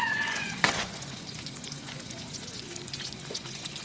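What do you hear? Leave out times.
Battered chicken pieces deep-frying in hot oil, a steady sizzle with dense crackling.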